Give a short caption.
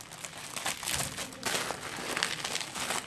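Packaging crinkling and rustling in irregular bursts as it is pulled open by hand to free a shaker bottle.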